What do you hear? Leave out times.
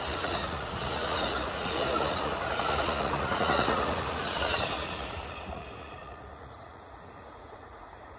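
Amtrak Superliner passenger train passing through at speed.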